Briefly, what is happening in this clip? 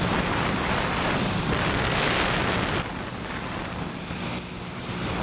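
Steady drone of a light high-wing aircraft's propeller engine heard from inside the cabin, under a constant rushing noise.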